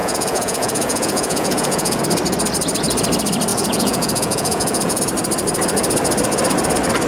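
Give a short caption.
Accucraft Southern Pacific F4 2-10-2 live-steam garden locomotive running under steam: a fast, even patter of exhaust beats over a steady hiss.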